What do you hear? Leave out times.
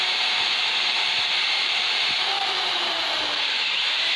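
Corded electric drill running continuously while it bores into hardwood stair wood.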